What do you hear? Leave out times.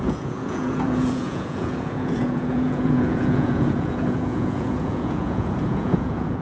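MTV-82 tram car running close past on the rails.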